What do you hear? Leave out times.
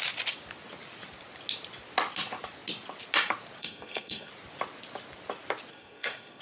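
Wooden rolling pin knocking and clacking against a stone countertop while dough is rolled out: a run of irregular sharp taps.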